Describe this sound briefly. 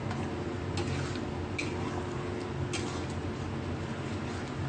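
Metal spatula stirring a thick, wet masala paste in a kadhai, with scraping and a handful of sharp clinks against the pan over a steady low hum.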